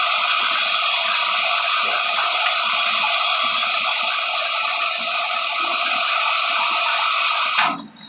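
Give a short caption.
Manual metal lathe running with a shaft spinning in the chuck.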